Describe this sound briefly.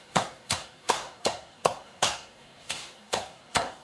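Knife chopping coarsely grated carrots.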